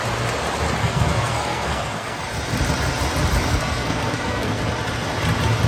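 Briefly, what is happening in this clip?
O gauge model train running on three-rail tubular track: a steady rolling rumble of wheels on rail with motor hum, swelling and easing a little as the cars pass.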